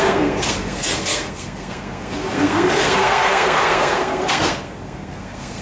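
Metal oven loader of a bakery deck oven sliding in and out at the oven deck. It makes two long sliding runs with clicks between them and a sharp knock about four and a half seconds in.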